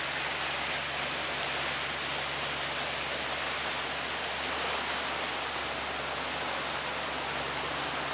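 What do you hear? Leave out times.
Sea water churning and rushing past a moving fishing boat's hull over the boat's engine drone.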